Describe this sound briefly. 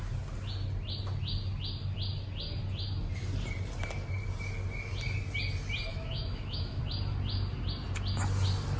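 A bird calling.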